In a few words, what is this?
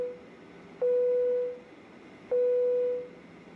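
cabin chime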